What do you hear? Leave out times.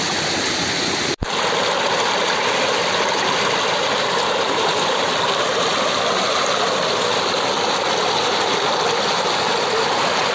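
Mountain stream running over rocks: a steady, even rush of water.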